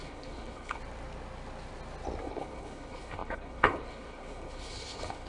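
A person chewing a big mouthful of sandwich with the mouth closed: faint wet mouth clicks, with one sharper smack about three and a half seconds in.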